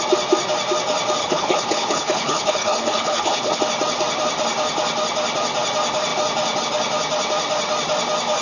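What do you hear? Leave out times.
Milkbot mini milk vending machine's dispensing pump running steadily with a fast pulsing hum as it fills a bottle.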